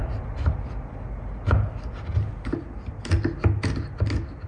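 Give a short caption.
Chisel paring the side of a timber dovetail tail to ease a tight fit: irregular sharp cuts and knocks on the wood.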